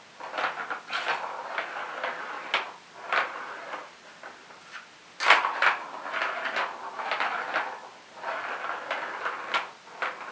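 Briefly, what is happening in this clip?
A plastic ball rolling and rattling around a Catit Senses Circuit plastic track as cats bat at it with their paws, in irregular bursts.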